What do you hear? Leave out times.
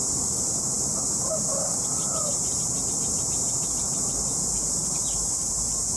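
Steady high-pitched insect chorus.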